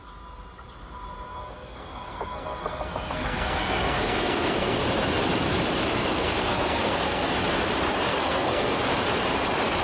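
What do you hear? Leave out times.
A long freight train of covered coil wagons passes close by on the station track.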